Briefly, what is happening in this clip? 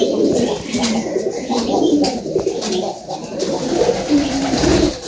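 A flock of domestic pigeons cooing repeatedly while feeding.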